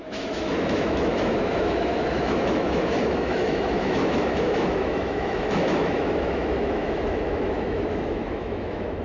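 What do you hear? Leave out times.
Subway train running through a station.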